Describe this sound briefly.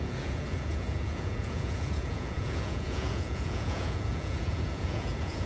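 Long freight train of ČD Cargo covered hopper wagons rolling past close by: a steady, loud low rumble of wheels on rail, with occasional clicks as wheels cross rail joints.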